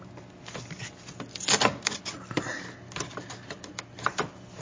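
Irregular small clicks and scrapes of rubber and hard plastic as a rubber seal strip is unclipped and pulled off the plastic windshield cowl trim of a BMW E36.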